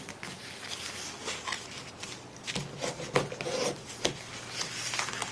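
Paper and card being handled on a cutting mat: faint rustling and sliding, with a few sharp ticks and scrapes as glued patterned-paper layers are placed and rubbed down with a bone folder.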